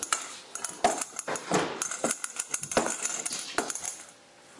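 Hardtack dough being kneaded by hand in a stainless steel mixing bowl, the metal bowl knocking and clattering irregularly about twice a second, with a brief lull near the end.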